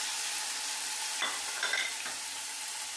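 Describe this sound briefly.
Chicken pieces sizzling in hot oil in a nonstick kadai while a spoon scrapes them off a plate and a wooden spatula stirs and taps against the pan.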